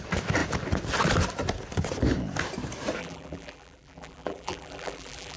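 Cardboard shipping box being torn open by hand: ripping cardboard and crinkling packing paper, with sharp knocks, the loudest about two seconds in, and quieter handling after the middle.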